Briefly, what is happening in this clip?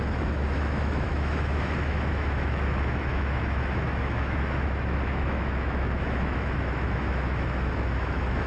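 Jabiru J160 light aircraft in flight: its four-cylinder Jabiru 2200 engine and propeller make a steady low drone under heavy wind rush on the microphone.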